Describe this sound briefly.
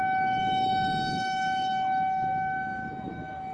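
A siren sounding one steady, unchanging pitch, over a rough low rumble.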